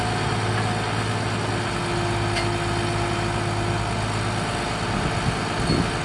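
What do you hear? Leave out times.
International tractor's diesel engine running steadily at idle.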